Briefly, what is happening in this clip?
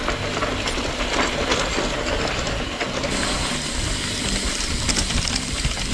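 Wind rushing over an action camera's microphone and the rattle of Trek Rail e-mountain bikes rolling over a rough trail, with scattered clicks and knocks.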